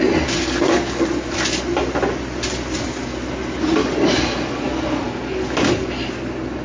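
Metal cooking pan clattering on an electric stovetop as it is shifted off the burner by its handle: a series of separate sharp knocks, the loudest about a second in and again near six seconds.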